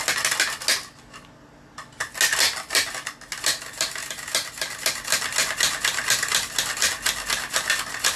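A carrot being pushed back and forth across the blade of a Tupperware MandoChef handheld mandoline slicer. Each stroke makes a quick scraping click, in a fast even rhythm of about three or four strokes a second. The strokes pause briefly about one and a half seconds in, then pick up again.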